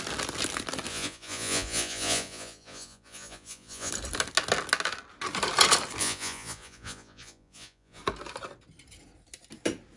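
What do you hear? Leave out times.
Thin clear plastic bag crinkling and tearing as it is opened and pulled off pink plastic model-kit runners.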